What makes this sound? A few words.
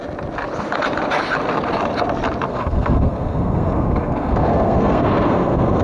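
wind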